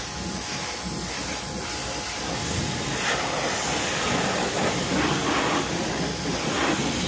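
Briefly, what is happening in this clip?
Pressure washer spraying water onto a car, rinsing off soap foam.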